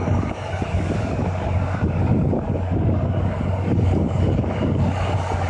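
Hürlimann Master 165 hp tractor's diesel engine running steadily under load as it pulls a four-furrow plough, with wind rumbling on the microphone.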